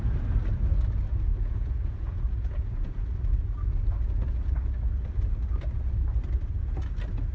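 Vehicle cabin noise while driving on a bumpy dirt road: a steady low engine and road rumble, with frequent short rattles and knocks from the ruts.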